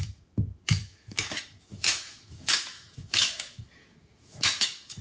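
Thin plastic mini hockey sticks clacking against each other and slapping a small puck in a scramble for it: a quick, irregular run of about a dozen sharp clacks, with a pause of about a second a little past the middle.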